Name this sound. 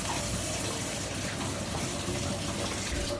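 hiss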